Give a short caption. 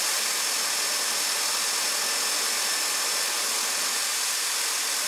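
Fairchild J44 turbojet engine running steadily.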